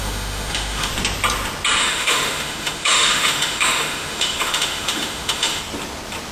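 Irregular metallic clicks and a couple of short scraping rasps as a steel engine and gearbox support bar is worked by hand at its adjuster.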